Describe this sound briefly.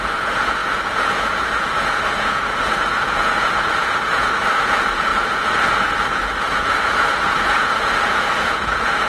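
Motorcycle cruising at a steady highway speed: a constant engine drone under wind rushing past the camera microphone.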